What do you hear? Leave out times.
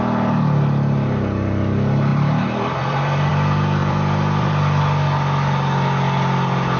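A big-turbo Ford Focus ST's 2.0-litre EcoBoost four-cylinder running after being started.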